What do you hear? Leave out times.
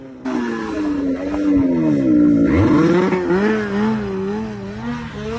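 Arctic Cat ZR 600 Sno Pro snowmobile's 600 two-stroke twin with a custom race exhaust can, revving as the sled rides, its pitch rising and falling again and again.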